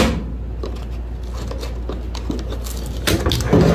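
Coarse 80-grit sandpaper being folded over and clamped onto an air file's sanding deck. There is a sharp snap of paper at the very start, a quiet stretch, then a quick cluster of rustles and clicks near the end as the paper is pressed and clamped down.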